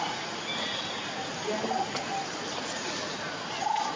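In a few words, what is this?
animal call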